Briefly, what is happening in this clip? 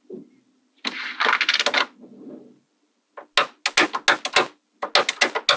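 Small magnetic balls clicking sharply as sheets of them are snapped together onto a block, in quick clusters of clicks.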